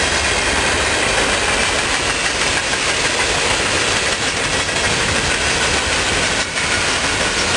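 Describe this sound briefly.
Norfolk Southern freight train passing close by, led by GE diesel locomotives.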